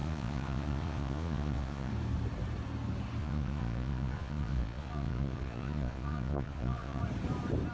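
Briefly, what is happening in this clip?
Outboard engines of an RNLI Atlantic 85 inshore lifeboat running as it pulls away through the water: a steady low hum.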